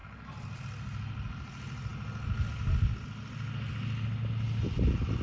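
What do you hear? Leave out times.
A distant engine running steadily with a low hum.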